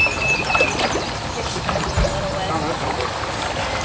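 Pond water trickling while trout splash at the surface, taking thrown fish feed, with a few small splashes and faint voices in the background.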